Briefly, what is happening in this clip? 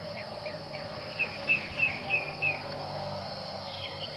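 Daybreak woods: a songbird sings runs of quick, repeated downslurred whistled notes in two bouts, over a steady high insect drone.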